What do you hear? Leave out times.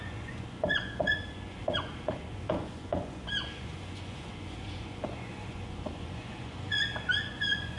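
Dry-erase marker squeaking on a whiteboard as Arabic letters are written: clusters of short, high squeaks with pauses between strokes, mixed with light taps and a few louder taps.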